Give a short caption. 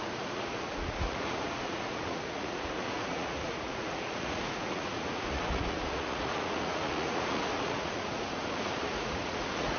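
Heavy storm surf breaking on a rocky shore.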